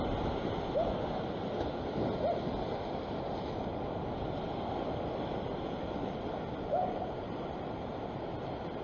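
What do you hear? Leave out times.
Ocean surf washing over a rock ledge in a steady rush.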